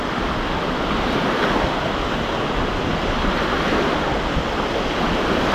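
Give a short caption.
Black Sea surf.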